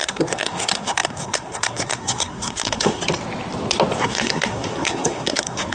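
Shears snipping the fins off a carp: an irregular run of sharp, crisp snips as the blades cut through the fins.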